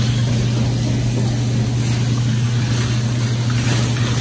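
Dog-wash station machinery running: a steady electric motor hum with a constant hiss over it.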